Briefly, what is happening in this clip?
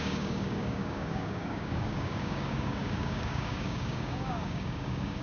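Night street traffic with steady road noise and vehicle engines passing, one sliding down in pitch, over voices in a crowd.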